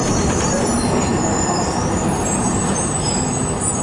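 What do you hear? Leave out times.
Fiat Ferroviaria 4900-series tram heard from inside, running steadily over the rails with a continuous rumble.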